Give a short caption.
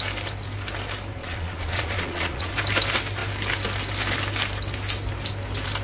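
Plastic zip-top bag crinkling continuously and irregularly as a fish is worked around in flour inside it.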